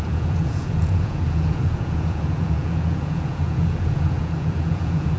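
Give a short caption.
Inside a moving car: steady low rumble of engine and tyre road noise as it drives slowly along a street.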